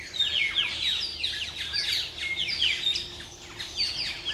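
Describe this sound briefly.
A flock of Australasian figbirds calling: many short, high chirps that slide downward, overlapping one another in a continuous chatter.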